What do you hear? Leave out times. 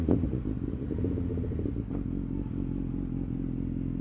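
Motorcycle engine heard from the rider's position on a downhill run.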